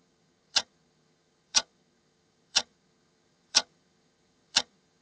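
A clock ticking once a second: six sharp ticks over a faint steady low hum.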